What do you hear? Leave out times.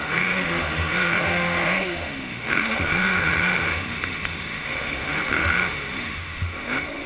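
Motocross bike engine revving hard and falling back over and over as the rider accelerates and backs off, with a rush of wind noise.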